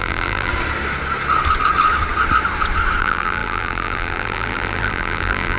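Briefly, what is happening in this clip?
Go-kart engine running at racing speed, heard onboard, its revs rising and falling through the corners. Several times it is joined by brief swells of tyre squeal as the kart slides through a corner.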